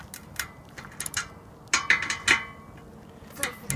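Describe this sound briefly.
A torque wrench ratcheting as a bolt on aluminium solar racking is tightened: irregular clicks.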